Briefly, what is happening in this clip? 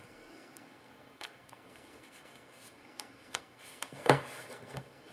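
Small clicks and rustles of a tablet being handled as a USB cable is plugged into its charging port.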